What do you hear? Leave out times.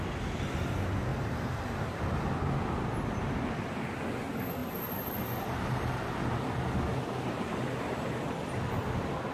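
Road traffic noise: a steady wash of passing cars and engines with a low rumble that swells and eases.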